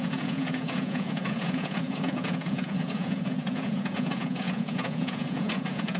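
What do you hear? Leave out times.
TP-10 potato peeling and washing machine running: a steady motor hum.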